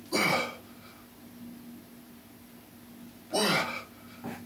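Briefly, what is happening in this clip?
A man's forceful exhaled grunts of effort while pressing heavy dumbbells overhead.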